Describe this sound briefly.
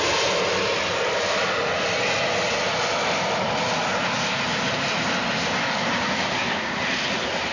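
Harrier II jump jet's Pegasus turbofan running at hover power.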